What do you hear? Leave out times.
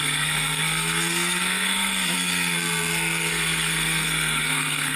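Honda CB1000R's inline-four engine heard from on board at racing speed, with rushing wind. The engine note sags and rises through the corners.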